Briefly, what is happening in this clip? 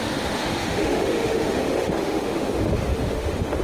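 Strong wind buffeting the microphone in gusts, over the sound of surf breaking on the beach.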